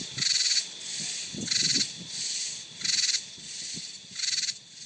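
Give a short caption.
A chorus of katydids calling.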